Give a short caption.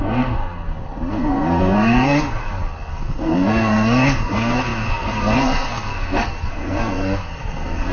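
KTM 150 two-stroke dirt bike engine being ridden hard, revving up and falling back over and over as the throttle is worked.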